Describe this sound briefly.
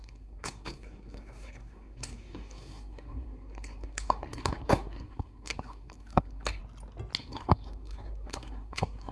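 Close chewing and biting of crisply fried chicken.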